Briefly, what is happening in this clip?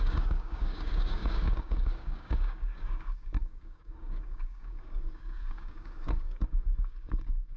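Wind buffeting the microphone of a helmet-mounted camera on a fast downhill mountain-bike descent, with tyres running over gravel and rocks and sharp knocks and rattles from the bike over the bumps.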